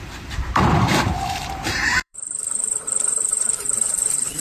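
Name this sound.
insects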